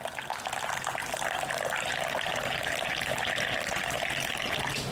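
Coffee poured in a thin stream into a mug, faint, growing a little louder as the mug fills and stopping abruptly shortly before the end.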